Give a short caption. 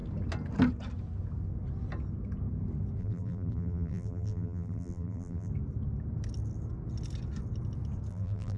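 Boat motor running steadily at trolling speed, a low hum.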